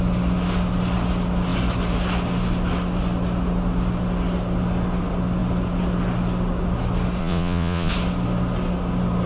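Steady low electrical hum over background hiss (room tone), with a few faint soft taps near the end as a hand settles on the acrylic sheet.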